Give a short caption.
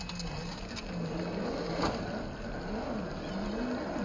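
Scale RC rock crawlers' electric motors and geared drivetrains whining as they climb over rocks, the pitch wavering as the throttle changes, slowed down and lowered in pitch, with a few sharp knocks of tyres and chassis on rock.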